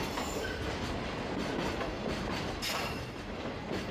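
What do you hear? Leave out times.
Freight train's container flatcars rolling past, steel wheels clattering over rail joints in a steady clickety-clack with a few brief high screeches from the wheels.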